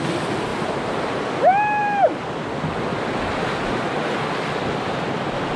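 Whitewater rapids rushing steadily around an inflatable raft. About two seconds in, a short high whine rises, holds and falls away.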